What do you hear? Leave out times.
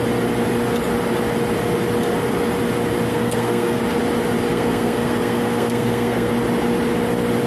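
Steady hum of shipboard refrigeration machinery, an even noise with a constant mid-pitched tone, with a couple of faint light ticks.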